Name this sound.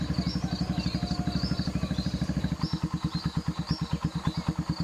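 rooster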